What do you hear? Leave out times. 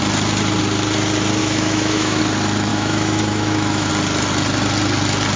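Honda walk-behind lawn mower's four-stroke engine running steadily as it cuts through fallen leaves on a lawn.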